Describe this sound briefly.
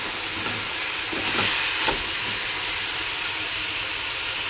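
Julienned chayote strips frying with sautéed ground pork in a metal pan, a steady sizzle, while a spatula stirs through them. The spatula scrapes and knocks against the pan now and then.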